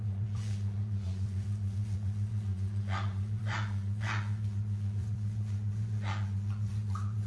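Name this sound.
dog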